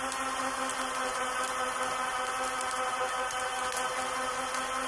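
Champion 3,500 lb electric ATV winch running steadily under load as it pulls on a cable, a constant hum with scattered sharp clicks.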